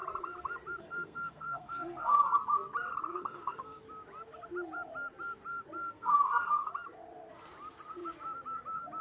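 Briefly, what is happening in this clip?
Zebra dove (perkutut) cooing: repeated phrases of rapid staccato trilled notes.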